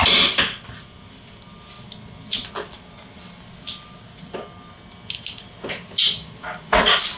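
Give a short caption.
Irregular short rustles and sharp clicks of hands and bodies moving against a paper-covered chiropractic table during back palpation.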